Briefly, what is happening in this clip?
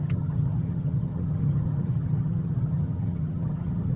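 A steady low mechanical hum that holds one unchanging pitch.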